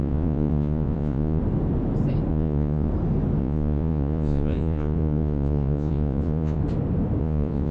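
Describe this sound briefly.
Steady low rumble of an airliner cabin, from the engines and air system, with a few faint short clicks and sounds over it.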